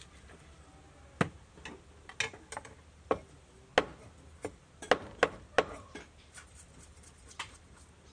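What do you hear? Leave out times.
Kitchen knife knocking against a wooden chopping board while small fish are cut and cleaned.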